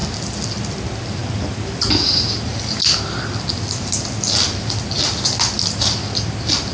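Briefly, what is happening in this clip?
Close-up eating sounds: a person chewing fried quail and papaya salad with wet mouth clicks and crunches, and a few louder clatters of a spoon against the metal bowl.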